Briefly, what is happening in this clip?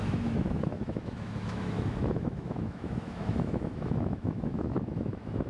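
Alfa Romeo 4C's 1.75-litre turbocharged four-cylinder engine pulling away at low revs, its exhaust note rising and falling in pitch.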